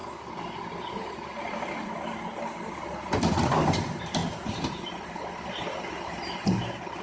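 Recycling truck's diesel engine idling steadily. About three seconds in, recyclables clatter for about half a second as a blue bin is tipped into the side-loading hopper of the Labrie Top Select body. Two short thumps come near the end.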